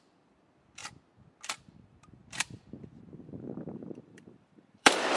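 Pump-action shotgun being cleared of a stovepipe malfunction: a few sharp metallic clacks as the slide is racked back and forward. About four and a half seconds in comes a single loud shotgun shot with a short ringing echo.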